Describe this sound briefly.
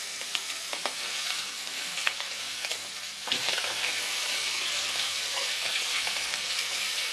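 Skin-on chicken pieces sizzling in a hot frying pan with no oil, a steady frying hiss.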